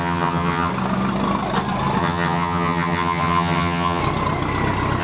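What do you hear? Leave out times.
Several fire truck sirens wailing at once, each rising and falling in pitch and overlapping one another.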